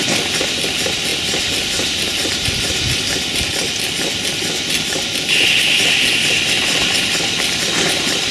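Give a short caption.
Small twin-cylinder Tangye-type model stationary steam engine running steadily on steam at low boiler pressure, a fast patter of exhaust beats under a steady hiss of steam.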